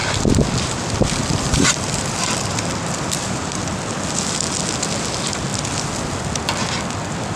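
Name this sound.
frying food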